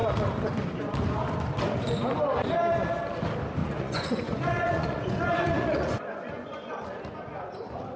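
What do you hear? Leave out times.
Live sound of an indoor basketball game: the ball bouncing on the court, sharp knocks, short high sneaker squeaks and players' voices calling out.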